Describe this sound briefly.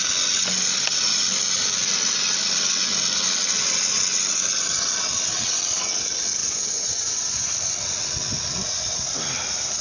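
Battery-powered knapsack sprayer pump running steadily with a continuous hiss as it builds pressure in a sealed plastic water bottle.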